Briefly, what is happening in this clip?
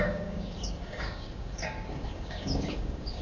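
Sparrows chirping.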